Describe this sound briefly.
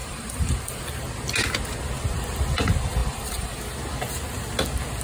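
Tabby cat eating shredded wet food from a plate: irregular sharp, wet clicks of its chewing and licking.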